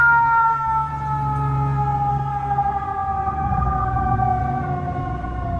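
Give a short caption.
Fire truck sirens.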